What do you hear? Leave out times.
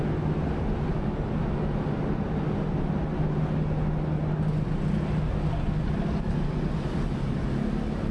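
Steady road traffic noise with a constant low engine hum running underneath.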